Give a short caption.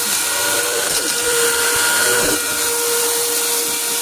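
Bissell PowerForce upright vacuum running steadily on carpet with a constant whine over its rushing airflow, with scattered crunches and crackles as grit and debris are sucked up.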